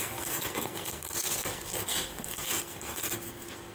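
Paper cutout figures rustling and ticking faintly as they are handled and stood up on a tabletop, in short scattered bursts that thin out after about three seconds.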